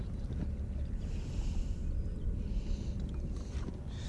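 Wind buffeting the camera's microphone: a steady low rumble with a few soft hissing swells.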